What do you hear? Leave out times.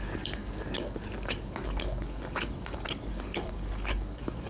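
Crunchy bites and chewing of breaded fried chicken cutlets, close to the microphone: a long run of short, crisp crackles.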